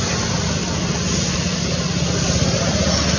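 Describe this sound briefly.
Steady low rumble of background noise.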